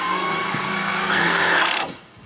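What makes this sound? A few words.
power drill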